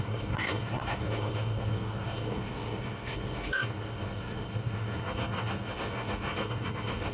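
Gordon setters panting while they play, with one short whine about three and a half seconds in.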